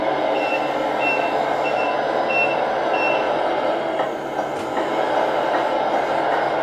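The Tamiya MFC-03 multifunction sound unit in a 1/14 Scania R620 model truck plays a simulated diesel engine running steadily through its small speaker. A high reversing beeper sounds about five times, evenly spaced, from about half a second in as the model backs up.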